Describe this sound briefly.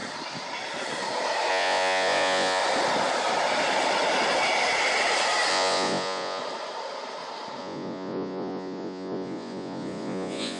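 A freight train of bulk hopper wagons passing through at speed.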